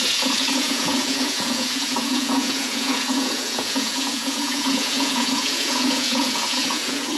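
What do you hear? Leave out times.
Water running into a kitchen sink and rushing down its drain in a steady flow, with a few knocks.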